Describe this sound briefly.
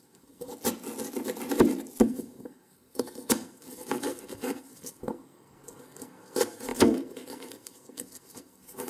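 Chef's knife chopping strips of peeled winter melon into cubes.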